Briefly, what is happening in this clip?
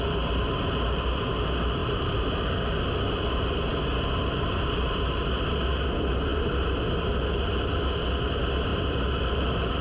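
2023 KTM 500 EXC-F's single-cylinder four-stroke engine running steadily at highway cruising speed, mixed with a heavy low rumble of wind on the microphone.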